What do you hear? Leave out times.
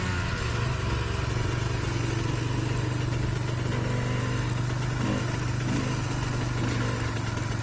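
Dirt bike engines running on the move, the engine note rising and falling repeatedly with the throttle, over a steady rush of wind and gravel-tyre noise.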